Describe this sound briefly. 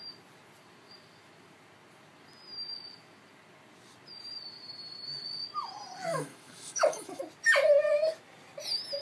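A boxer dog whining for food. Thin, high whines come first.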